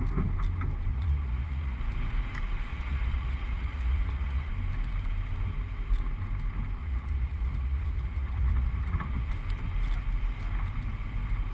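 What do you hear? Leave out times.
Four-wheel drive driving along a sandy bush track: a steady low engine and drivetrain rumble with scattered knocks from bumps.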